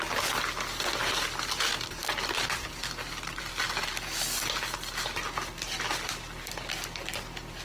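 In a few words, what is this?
plastic bag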